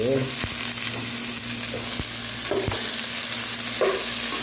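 Sliced eggplant, onion and tomato sizzling in an aluminium pot as a slotted metal spatula stirs them, with the spatula knocking and scraping against the pot several times.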